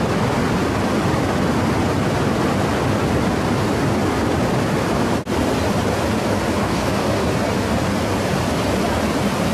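Waterfall and the whitewater below it: a loud, steady rush of falling and churning water, cutting out for an instant about halfway through.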